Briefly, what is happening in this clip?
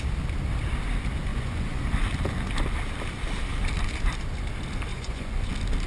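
Water lapping against a kayak hull, with scattered splashes and knocks as a fish is handled at the side of the boat.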